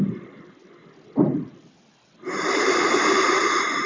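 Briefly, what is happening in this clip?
A person's two deep, slow breaths through the nose.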